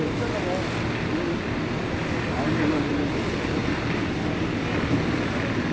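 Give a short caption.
Steady background noise of a busy market shop.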